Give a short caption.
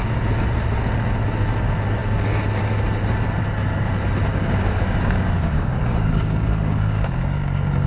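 Suzuki GSX-R 600's inline-four engine running as the motorcycle rolls along.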